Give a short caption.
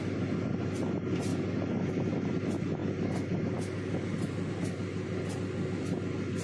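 Steady running noise inside the cab of a Pakistan Railways RGE-20 diesel-electric locomotive under way: a constant engine drone with train running noise.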